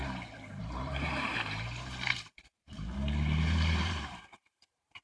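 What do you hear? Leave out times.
Suzuki Jimny engine revved in many short bursts, each rising and falling in pitch with brief pauses between, while its wheels churn and splash through creek water at a muddy bank.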